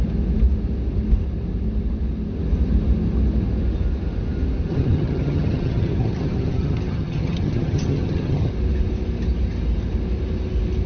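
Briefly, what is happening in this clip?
Cabin noise of an Airbus A320neo on its landing roll-out, heard from a window seat over the wing: a loud, steady low rumble of the landing gear on the runway and the Pratt & Whitney geared turbofan engines.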